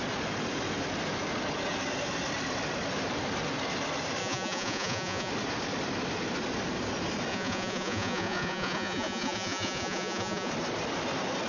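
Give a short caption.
Empty double-stack intermodal well cars rolling past at speed: a steady, loud rush of steel wheels on rail with rattling and clickety-clack.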